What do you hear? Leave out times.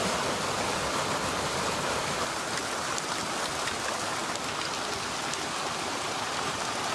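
Water gushing and splashing steadily as it pours into a holding tank crowded with live eels.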